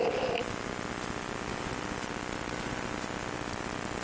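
Steady hiss of an open telephone line while the handset at the far end lies set down, with a few brief knocks and a muffled sound in the first half second.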